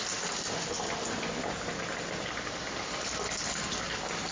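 Toor dal masala vadas deep-frying in hot oil in a kadai: a steady sizzle with scattered crackling pops, busier about three and a half seconds in.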